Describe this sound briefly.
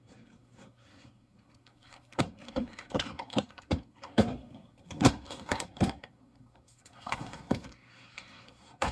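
Hands handling an opened cassette deck's chassis, circuit boards and wiring.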